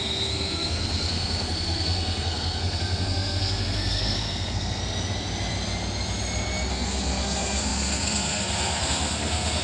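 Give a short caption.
Korail diesel locomotive running with a deep steady engine rumble under a high whine. The whine dips and rises.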